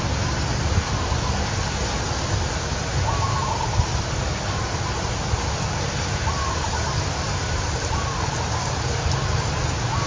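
Steady wind rumble on the microphone, with short, faint arched chirps recurring every few seconds.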